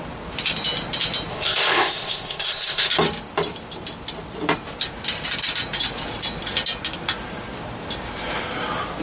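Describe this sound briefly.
Small metal hardware clicking, clinking and scraping as a screwdriver tightens a screw that clamps a metal antenna rod into a small bracket.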